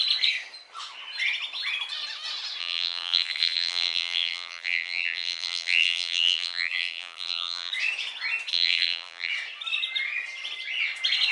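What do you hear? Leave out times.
A dense chorus of many birds chirping and calling over one another, a continuous stream of short high notes with some harsher squawks.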